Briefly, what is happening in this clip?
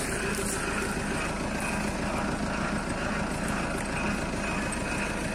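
An engine or motor running steadily with a constant hum.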